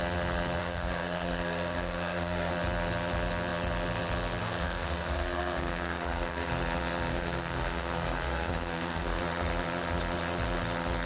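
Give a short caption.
Tool n Tool GTC-HD18V 18 V cordless hammer drill running non-stop in low gear, boring into a concrete paving block. The motor is under heavy load and running hot enough to give off a slight burning smell.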